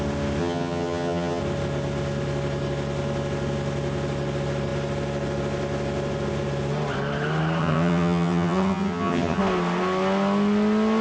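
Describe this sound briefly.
A Holden Gemini race car's four-cylinder engine, heard from inside the cabin under racing load.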